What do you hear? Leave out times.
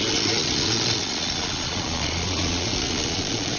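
Two-stroke chainsaw revved up again and again, its engine pitch rising in short sweeps.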